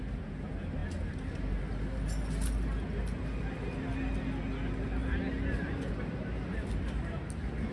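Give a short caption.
Busy street ambience.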